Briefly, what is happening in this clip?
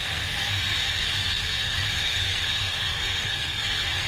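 Motorcycle on the move: a steady rush of wind on the mic with the engine's low drone underneath.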